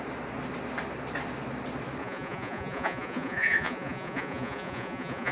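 Rhodesian ridgebacks moving about on a concrete floor: scattered light clicks and taps, with a few short high squeaks, the strongest about three and a half seconds in, over a steady low hum.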